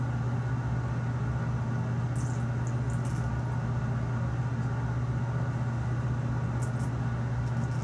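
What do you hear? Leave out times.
Steady low hum of a laboratory fume hood's exhaust fan running, unchanging throughout.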